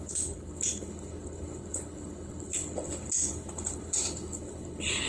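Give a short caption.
Irregular sharp clicks and taps, about a dozen, from a small plastic bottle of chewable vitamins being handled.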